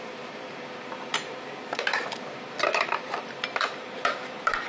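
A metal spoon scraping and knocking against a plastic food-processor bowl and a stainless steel mixing bowl while a thick, chunky mixture is spooned out. There are irregular clinks and taps, starting about one and a half seconds in and coming more often towards the end.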